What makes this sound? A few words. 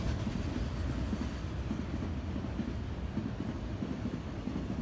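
freight train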